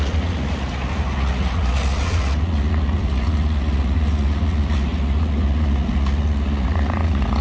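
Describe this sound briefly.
A pressure washer running steadily, a low engine hum under the hiss of a high-pressure water jet blasting wooden tables and paving slabs.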